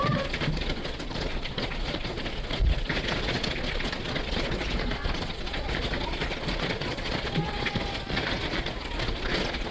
Underneath the roof of one of the park stores - heavy rain
international sound scapes - topographic field recordings and social ambiences